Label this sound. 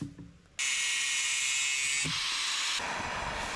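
angle grinder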